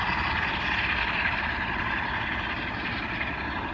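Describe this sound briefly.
Class 47 diesel locomotive's Sulzer twin-bank 12-cylinder engine working as the train pulls away, with a steady high whine over the engine note, fading steadily into the distance.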